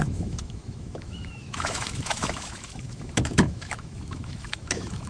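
A hooked bass splashing at the surface beside a fishing kayak as it is netted, with sharp knocks and clacks of gear against the plastic hull. The splashing comes about two seconds in and the loudest knocks about three and a half seconds in.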